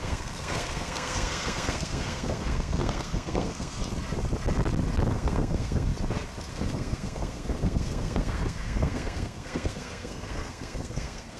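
Wind buffeting the microphone of a moving bicycle, over the steady running of a tractor engine just ahead, with road and tyre noise. The level swells and dips unevenly.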